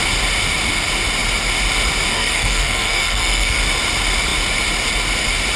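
Flash-flood water rushing steadily down a desert wash, a muddy torrent carrying logs and brush.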